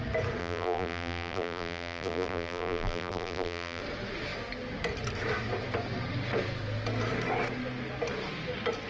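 A metal spatula stirs thick jujube pickle in a metal karahi, scraping and clicking irregularly against the pan, with the sharpest knock about three seconds in. A steady low hum runs underneath.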